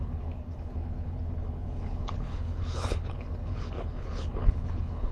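Close-miked eating sounds: a person chewing and picking at food by hand, with scattered mouth clicks and smacks and a louder, noisier burst about two and a half seconds in. A steady low hum runs underneath.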